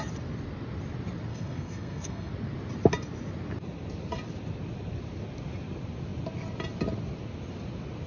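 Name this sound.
tongs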